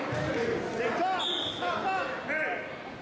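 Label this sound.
chatter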